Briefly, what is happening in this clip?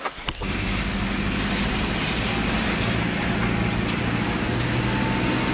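A vehicle driving, heard from inside the cab.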